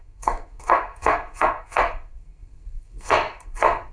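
Chef's knife dicing a red onion on a wooden cutting board, each cut going through the onion and tapping the board. There are six quick cuts, about three a second, then a pause of about a second and two more cuts.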